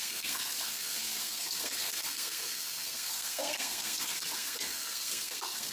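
Shower spray running steadily onto a person and the tub, a continuous hiss with irregular splashes as hands work through wet hair. A short squeak about three seconds in.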